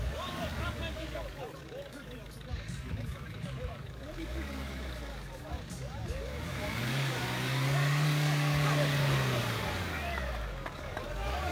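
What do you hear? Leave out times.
Suzuki Jimny's engine revving under load as the 4x4 works its way out of a muddy rut.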